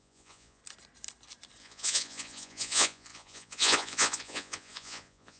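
Foil wrapper of a trading-card pack torn open and crinkled by hand: a run of short rips and crackles, loudest from about one and a half to four seconds in.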